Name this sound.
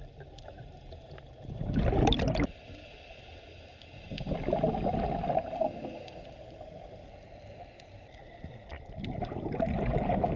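scuba bubbles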